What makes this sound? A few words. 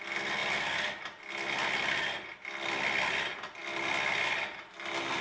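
wood lathe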